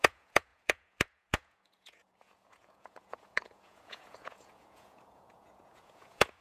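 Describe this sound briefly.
A bushcraft knife being batoned through small splits of wood on a chopping block: a wooden baton knocks sharply on the knife's spine, in single strikes and a quick run of about five, with rustling of wood being handled between strikes.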